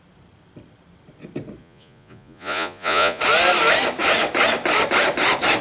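Old Craftsman 15.6-volt cordless drill driving a wood screw into a pine board, starting about two seconds in. The motor runs briefly twice, then runs for about a second, then comes in short trigger pulses about three a second as the screw is brought down flush.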